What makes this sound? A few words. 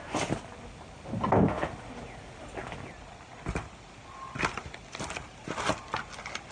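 rooster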